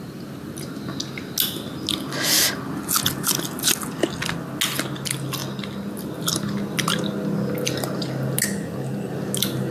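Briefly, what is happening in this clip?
Close-up crunching and chewing of raw young mango slices dipped in chili and salt, with many sharp crunchy bites.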